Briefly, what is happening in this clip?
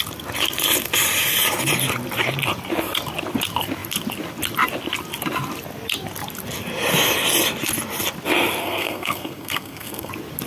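Close-up eating sounds of a person chewing mouthfuls of rice and boiled pork: wet chewing and crunching with many irregular sharp mouth clicks and smacks.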